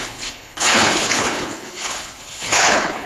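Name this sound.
shovel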